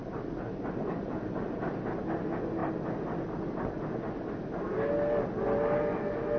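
Steam freight train running, a steady rumble with the clatter of wheels over rail joints. Near the end its steam whistle blows a steady chord, with one short break.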